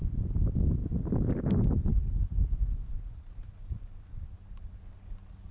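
Wind buffeting the camera microphone: an uneven low rumble that swells to its loudest about one and a half seconds in, then eases off.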